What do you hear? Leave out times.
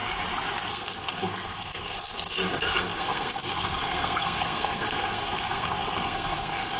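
Cannoli pastry shells deep-frying in hot oil in a steel pot: a steady, quiet sizzle.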